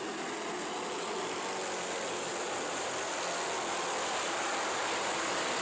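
A pack of Thunder Stock race cars on a dirt oval, their engines running together in a dense roar that grows steadily louder as the field comes down to the green flag.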